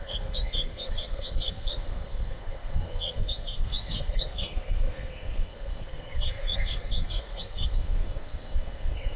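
Common kingfisher calling: three runs of short, sharp, high notes, about five a second, with a few more notes near the end. Under them is a steady low outdoor rumble.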